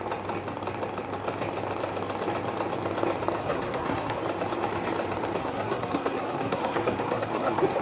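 Pico (picot-edging) sewing machine running steadily, its needle stitching in a fast, even rhythm that grows a little louder over the first few seconds.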